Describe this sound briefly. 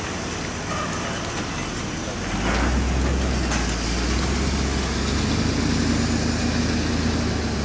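Motor vehicle engines running close by.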